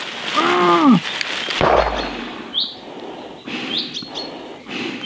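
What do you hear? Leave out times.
Strained, drawn-out cries from a person struggling.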